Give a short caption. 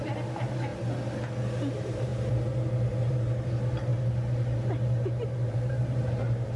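Food sizzling on a hot cooking surface, with scattered sharp clicks of metal utensils, over a steady low hum.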